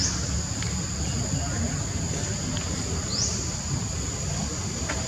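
A chorus of cicadas gives a steady, high-pitched buzz that rises into a fresh phrase about every three seconds, over a low rumble.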